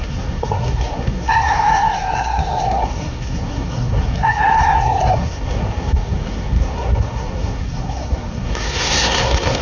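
A cat meowing twice: a long call that falls slightly in pitch about one and a half seconds in, then a shorter call that rises and falls about four and a half seconds in.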